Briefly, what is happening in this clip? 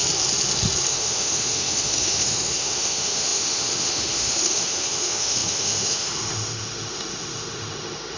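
Chicken pieces sizzling on a gas grill.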